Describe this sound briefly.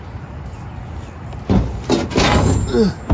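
A series of irregular thumps and knocks on a plastic cooler as it is handled with a catfish in it, about seven in all.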